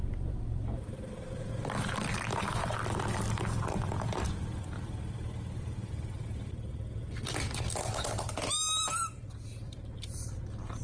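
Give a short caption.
A car's tyres rolling over and crushing objects, with bouts of crunching and cracking between stretches of low engine running.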